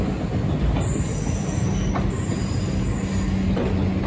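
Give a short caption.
A South Western Railway Desiro electric multiple unit rolling past on the platform road.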